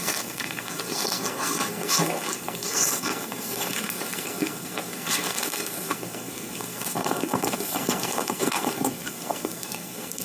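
Close-up chewing and mouth sounds of a person eating a burger, with the aluminium foil wrapper crinkling as it is handled. A single sharp click stands out about eight and a half seconds in.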